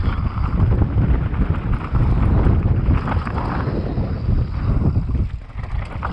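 Downhill mountain bike descending a bikepark trail at speed: steady rushing wind noise on the microphone over the low rumble of the ride, with scattered small clicks and rattles from the bike over rough ground.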